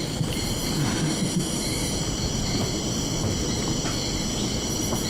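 Steady chorus of rainforest insects, several high continuous tones layered together, with a few faint soft sounds in the first couple of seconds.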